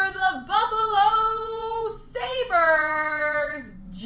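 A high voice singing long held notes in three phrases without instruments, the last note sliding down near the end.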